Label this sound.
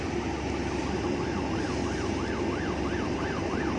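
ambulance siren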